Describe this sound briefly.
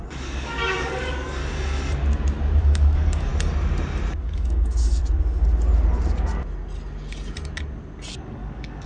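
Small metal parts of an electric bell's mechanism being handled and fitted by hand: a screw, nuts and washers on the steel backplate giving short, scattered clicks.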